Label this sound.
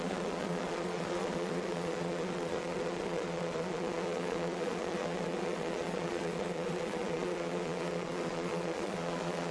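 exhaust fan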